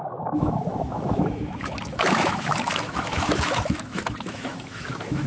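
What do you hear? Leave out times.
Underwater sound of a diver in a river.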